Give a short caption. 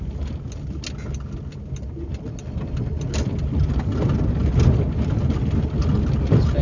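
A car driving slowly along rough town streets, heard from inside the cabin: a steady low engine and tyre rumble with scattered small knocks and rattles from the uneven road surface.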